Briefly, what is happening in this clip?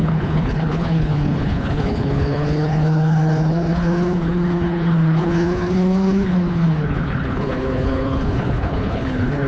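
Racing kart engine heard onboard at full lap pace.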